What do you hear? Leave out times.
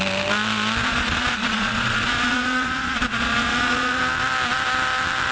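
Race car engine heard from the cockpit at full race pace, revving up through the gears with stepped upshifts.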